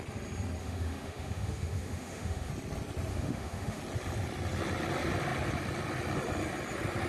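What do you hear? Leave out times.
A 20-litre agricultural spraying drone's rotors running as it hovers and manoeuvres low overhead: a loud, steady drone whose pitch shifts up and down as the motors adjust, with rotor wash buffeting the microphone.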